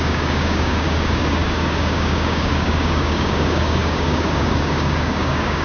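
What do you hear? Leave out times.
Steady, even hiss of surf washing up the sand, mixed with wind, with no distinct events.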